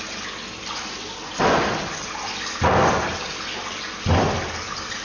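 Tap water running into a washbasin, with four louder splashy bursts of water about a second apart.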